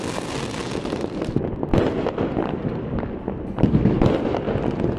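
Fireworks going off across the neighbourhood: a continuous crackle of firecrackers with several sharp bangs from bursting aerial shells, one right at the start and more about two and four seconds in.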